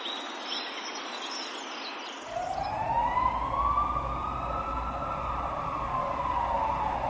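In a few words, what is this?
siren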